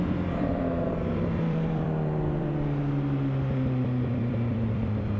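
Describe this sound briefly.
600-class inline-four sport bike engine heard from the rider's seat.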